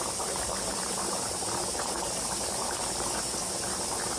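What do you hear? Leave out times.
Green masala chicken curry bubbling in a nonstick kadai, a steady hiss of simmering gravy.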